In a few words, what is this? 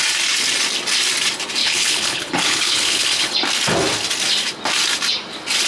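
aluminium foil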